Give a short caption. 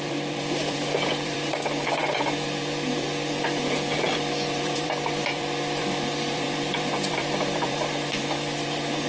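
Steel pry bars clanking and clinking against the engine and gearbox casing as the bell housing is levered, with sharp metallic knocks.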